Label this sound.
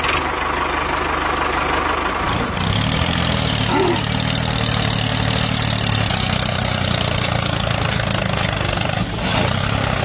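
tractor engine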